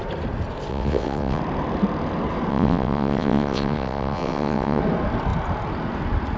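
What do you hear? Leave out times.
Steady wind rumbling on the microphone, with a few faint clicks of handled fishing gear.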